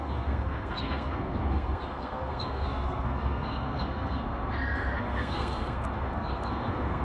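Open-air city ambience with a steady low rumble and the light tap of footsteps on paving stones. About four and a half seconds in, a bird gives one short call.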